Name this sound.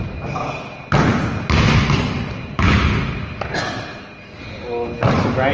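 basketball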